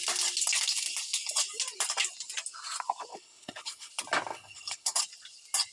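Whole cumin, panch phoron and dried red chillies sizzling and popping in hot oil in a metal wok, stirred with a metal spatula. The crackling is dense at first and thins to scattered pops.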